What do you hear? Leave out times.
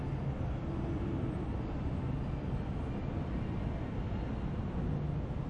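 Steady city street ambience: a constant low rumble of road traffic with no distinct events.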